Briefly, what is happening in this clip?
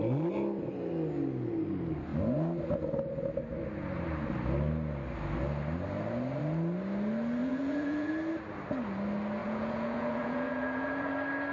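BMW F30 335i's turbocharged inline-six through a Corsa stainless 3.5-inch cat-back exhaust.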